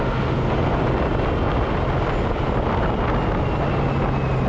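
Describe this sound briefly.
Semi truck (International ProStar tractor-trailer) driving at speed: a steady low engine drone under loud rushing road and wind noise.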